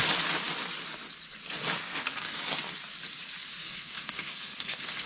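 Leaves and stalks of tall grass rustling and swishing as they are grabbed and pulled down by hand, in several uneven surges, the loudest just after the start.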